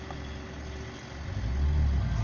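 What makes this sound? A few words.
vehicle engine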